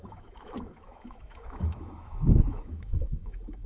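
Wind buffeting the microphone, with a few loud low thumps, the loudest about two and a half seconds in, as a hooked fish is reeled to an aluminium boat and lifted over the gunwale.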